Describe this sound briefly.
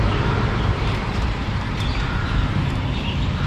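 Urban street ambience: a steady low traffic rumble with faint, scattered sounds above it.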